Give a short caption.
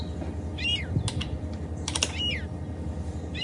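Small birds chirping and twittering.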